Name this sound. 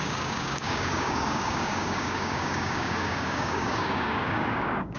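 road traffic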